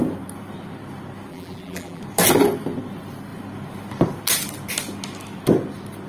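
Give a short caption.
Hand wire cutters snipping through welded wire mesh: irregular sharp metallic snips and clicks.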